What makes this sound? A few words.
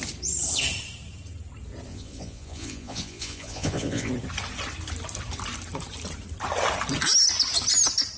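monkey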